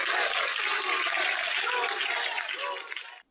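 Studio audience applauding, with cheering voices in the crowd, fading out about three seconds in.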